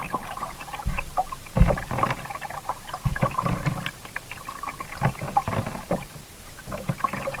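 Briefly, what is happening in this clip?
Kayak paddling on calm lake water.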